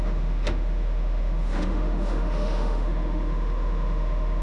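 Yanmar mini excavator's diesel engine running steadily while the hydraulics curl the bucket in. Two sharp clicks come in the first two seconds, and from about two seconds in a steady hydraulic whine joins the engine hum for a second or two, then fades.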